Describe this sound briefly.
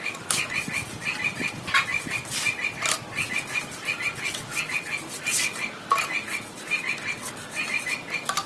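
Scattered light clicks and taps of a paintbrush working against a small metal can and the wooden slats.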